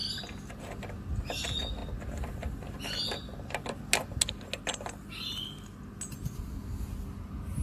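Spark plug being unscrewed from a lawnmower engine with a tubular plug spanner and a screwdriver bar: light metal clicks and scrapes, with a quick cluster of sharp clicks about three to four and a half seconds in. A bird calls over it again and again, about every second and a half.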